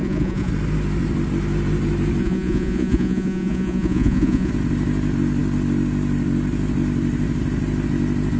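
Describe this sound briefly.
2024 Kawasaki Ninja ZX-6R's 636 cc inline-four engine idling steadily through an aftermarket M4 exhaust.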